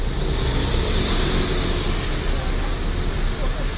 Traffic violation, Traffic sound, Driving between the police and the dispute, Bird call